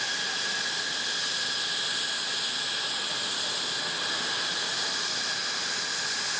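F-16 fighter's General Electric F110 turbofan idling: a steady high whine over an even rushing hiss.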